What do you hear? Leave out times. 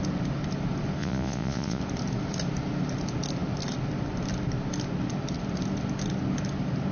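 Scattered light crinkles and small clicks of nail transfer foil being handled and pressed onto a plastic press-on nail tip by hand, over a steady low hum.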